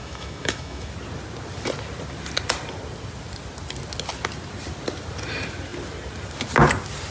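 Serving spoon scooping creamy fruit salad from a bowl into a glass dish: faint scattered clicks and taps, with one louder knock about six seconds in.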